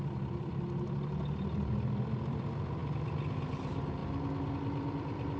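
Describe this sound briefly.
Nissan Diesel KL-UA452MAN city bus's diesel engine running under way.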